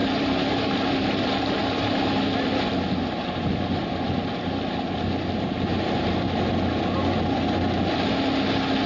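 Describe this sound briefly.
Boat's outboard motor running steadily, with water rushing along the hull.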